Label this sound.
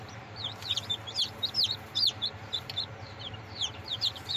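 chick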